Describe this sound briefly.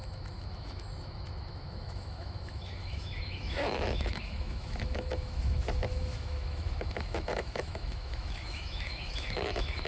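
Footsteps rustling through grass, with faint chirping and a steady low rumble underneath.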